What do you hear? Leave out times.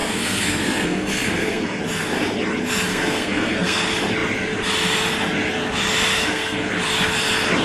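1800 W canister vacuum cleaner running with a steady motor whine, its brush nozzle drawn over a Leonberger's long coat; the rushing-air hiss surges and drops again and again as the nozzle strokes through the fur.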